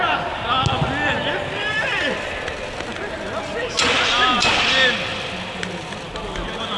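Footballers' voices shouting and calling to each other on the pitch, with no crowd noise, and three sharp smacks about a half, three and a half and four seconds in.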